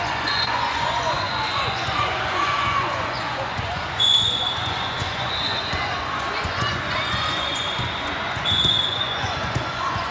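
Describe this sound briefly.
Volleyball hall ambience: many voices talking and calling across a large echoing hall.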